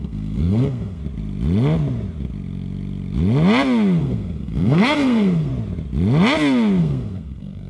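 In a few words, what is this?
motorcycle exhaust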